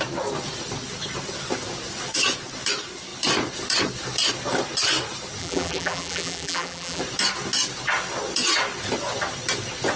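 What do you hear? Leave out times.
Metal spatula scraping and clanking against a wok while sliced bitter melon with egg is stir-fried, over a steady sizzle.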